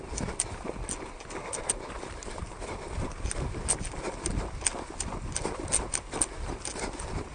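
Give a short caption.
Footsteps of several trail runners on a narrow dirt and grass path.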